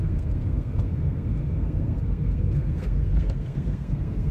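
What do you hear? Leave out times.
Steady low rumble of a moving road vehicle.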